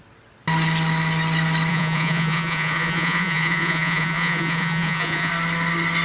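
Electric mixer grinder (mixie) starting up under a second in and running at a steady pitch, blending a banana-and-almond milkshake in its steel jar.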